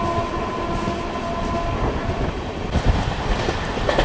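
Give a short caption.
Express passenger train running at speed, heard from beside its coach.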